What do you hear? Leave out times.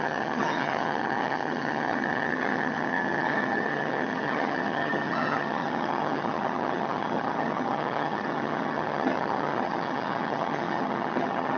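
Running noise heard inside the motor car of a JR East E233-series electric train (MoHa E233-1023) at speed: a steady rumble of wheels on rail with a few clacks over rail joints.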